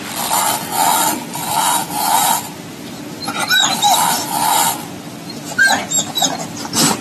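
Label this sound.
dog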